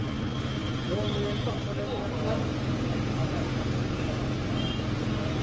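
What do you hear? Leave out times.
Steady low hum of a restaurant dining room's fans and air conditioning.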